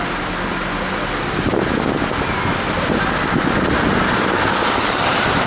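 Road noise inside a moving car: a steady rumble of tyres and engine with wind buffeting the microphone, swelling into a louder rush about four and a half seconds in as an oncoming minibus passes.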